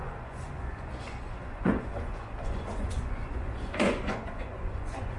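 Two sharp knocks about two seconds apart, with a few faint small clicks, as hands press and tap a plastic add-on side skirt into place along a car's rocker panel.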